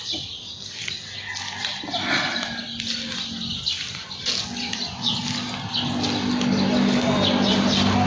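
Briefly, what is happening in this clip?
Birds chirping faintly, many short calls one after another.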